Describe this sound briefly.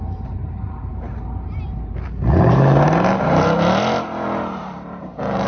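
Car engines revving again and again, rising and falling in pitch.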